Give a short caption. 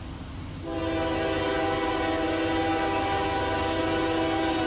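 Norfolk Southern GE Dash 9 diesel locomotive blowing its air horn in the grade-crossing signal of long, long, short, long blasts. After the horn stops, the locomotives' diesel engines and the train's wheels carry on with a loud, steady rumble as they pass.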